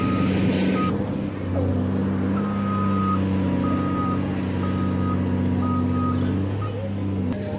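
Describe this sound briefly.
Heavy construction machinery running with a steady low engine hum.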